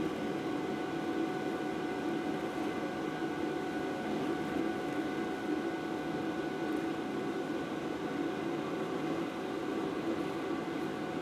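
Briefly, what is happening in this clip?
Electric blower of an inflatable bounce house running steadily, a constant hum with a few thin, steady whining tones above it.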